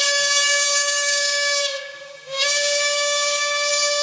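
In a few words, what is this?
steam whistle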